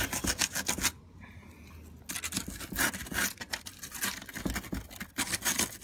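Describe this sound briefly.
Sandpaper rubbed quickly back and forth on the metal terminal of a glass-ceramic hob's wire connection, polishing it bright so a loose, poorly contacting joint makes contact again.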